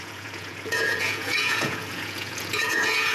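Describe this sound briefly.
Metal utensil sounds against an aluminium cooking pot.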